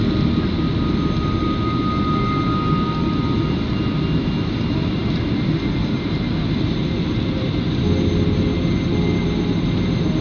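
Steady low cabin noise of a jet airliner in flight: engine and airflow noise heard from inside the passenger cabin as the plane descends on approach to land.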